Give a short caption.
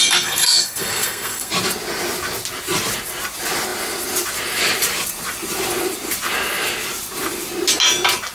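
Metal clinks and knocks of a steel spanner working the nut on a trolley wheel's threaded stud against the steel box-section frame.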